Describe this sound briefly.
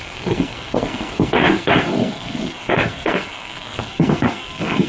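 Irregular sharp knocks and clacks of wood being handled on a workbench, mixed with the snapping shots of a pneumatic pin nailer driving pins into plywood.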